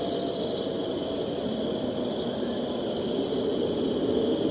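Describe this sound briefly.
Wind blowing in a steady low rush that slowly swells and eases, with a steady high trill of crickets behind it.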